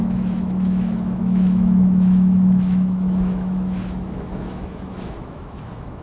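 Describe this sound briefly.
Footsteps crunching through snow in a quick even rhythm.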